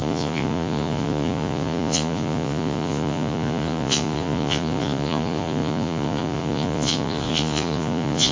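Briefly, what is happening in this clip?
A person chewing a mouthful of lamb and rice, with scattered small mouth clicks and smacks, over a steady low hum.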